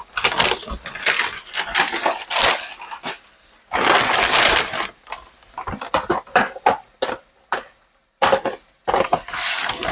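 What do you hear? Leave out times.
Brown paper bag crinkling and rustling in irregular bursts as live blue crabs are shaken out of it into a stainless steel sink, with scattered sharp clicks and clatter.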